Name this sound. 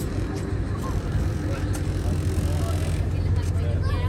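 boat engine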